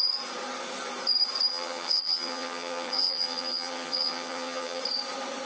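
Automatic lathe cutting copper bar stock under coolant: a steady machine hum with short, high-pitched squeals of the tool on the copper, repeating several times.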